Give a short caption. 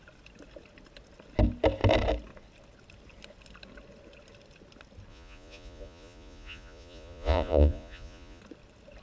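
Underwater reef ambience.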